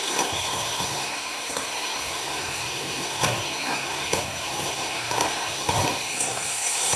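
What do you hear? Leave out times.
Electric hand mixer running steadily, its beaters creaming softened butter and sugar in a glass bowl, with occasional sharp knocks.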